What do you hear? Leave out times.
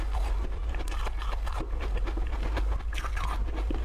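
Close-up eating sounds: a crisp treat being bitten and chewed, a dense run of crunches and small crackles, over a steady low hum.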